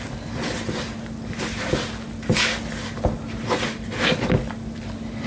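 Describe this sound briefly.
A hand squeezing and pressing crumbly shortcrust pastry dough in a plastic mixing bowl. It gives faint, irregular squishing strokes, with a few light knocks against the bowl.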